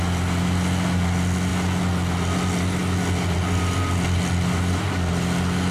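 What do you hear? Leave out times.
CAT hydraulic excavator's diesel engine running steadily under working load while it digs mud, its low drone shifting slightly in pitch a few times.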